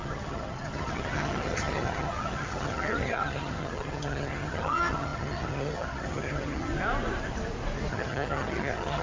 Fun at Barton Springs, Austin, Texas - Fun at Barton Springs
Fun with friends at Barton Springs in Zilker Park. Carefree people, swimming, diving board, distant drumming, laughter, families, splashing water.
Church Audio CA-14 omnis with binaural headset > Tascam DR100 MK-2